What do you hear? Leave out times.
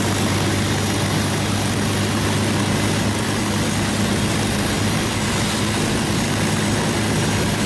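P-51D Mustang's Packard Merlin V-12 engine idling steadily on the ground, its propeller turning.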